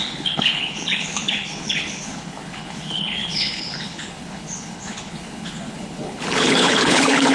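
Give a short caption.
Bush birds chirping in a quiet forest.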